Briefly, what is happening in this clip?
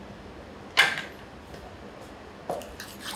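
A wooden pepper mill grinding briefly.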